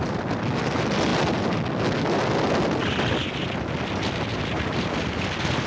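Strong cyclone wind buffeting the microphone in a loud, steady rush, with rough surf breaking on the beach underneath.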